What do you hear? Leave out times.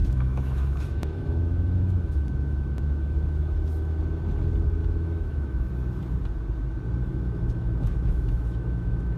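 Car engine and road noise heard from inside the cabin while driving.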